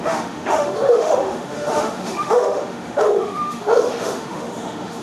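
Dogs barking over and over in a shelter kennel room, a bark every half second to second, with a short whine among them.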